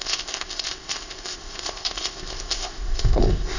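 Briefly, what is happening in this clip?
Thin foil trading-card booster pack crinkling as it is cut open with scissors and handled, a steady run of small crackles and rustles.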